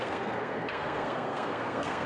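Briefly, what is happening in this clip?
Ice hockey play in an indoor rink: skates scraping the ice, sticks and puck knocking, and voices shouting, all echoing in the hall.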